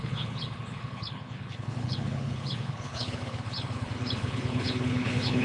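A bird chirps over and over, a short high call about every half second, over the low steady rumble of a large touring motorcycle riding slowly up. The rumble grows louder near the end as the bike comes closer.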